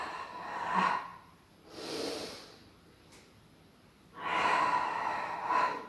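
A woman breathing audibly through a Pilates back-extension exercise. Two long, loud breaths out bracket a shorter, softer breath about two seconds in.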